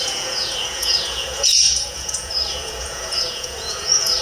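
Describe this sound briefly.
Indian ringneck parakeet chirping and squeaking: many short, high chirps, mostly falling in pitch, in irregular runs with louder clusters now and then.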